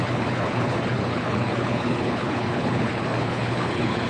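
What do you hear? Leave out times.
AMY light-rail train on the Ampang Line pulling away from the station. A steady low hum and three short high beeps come first.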